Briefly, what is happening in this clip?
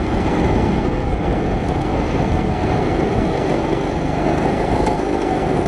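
Racing go-kart engine running hard under the onboard camera, its pitch rising and falling with the throttle through the corners and straights.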